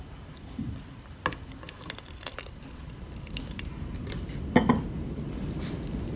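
A ladle scraping and clinking against a steel soup pot and a bowl as seafood soup and shrimp are served, with scattered light knocks and a louder double knock about five seconds in.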